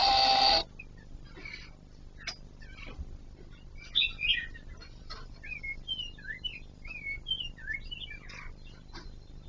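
Kon Ka Kinh laughingthrush calling: one loud call in the first second, then chirps and a run of short, rising-and-falling whistled notes.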